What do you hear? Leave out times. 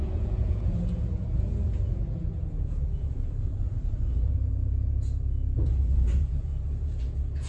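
Double-decker bus running, heard from the upper deck: a steady low engine and road rumble.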